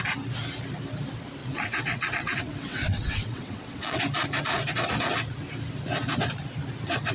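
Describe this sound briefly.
Felt tip of a red Sharpie permanent marker scratching across paper in rapid back-and-forth strokes, filling in colour.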